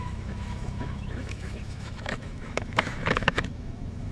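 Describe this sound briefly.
Chickens clucking faintly in the background.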